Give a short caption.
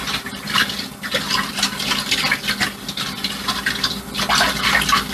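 A whisk stirring a thin sauce in a slow cooker crock: quick, irregular sloshing with light clicks and taps of the whisk against the pot.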